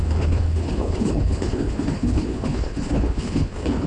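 Bare feet patting quickly and evenly on foam training mats while running in place with butt kicks, heels flicked up to the thighs.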